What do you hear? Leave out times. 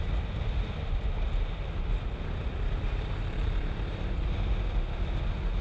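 Motorcycle riding at speed, about 108 km/h: a steady rush of wind over the microphone with the engine's drone underneath.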